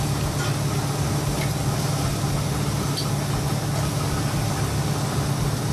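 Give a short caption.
A steady low mechanical hum like an idling engine or motor, unchanging in level. A few faint, sharp ticks sound over it.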